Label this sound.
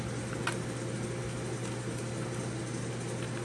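switch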